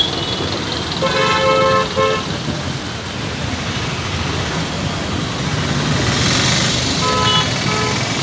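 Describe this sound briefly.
Busy city street traffic heard from a moving vehicle: a steady run of engine and tyre noise with several short vehicle horn toots from the surrounding cars, auto-rickshaws and trucks.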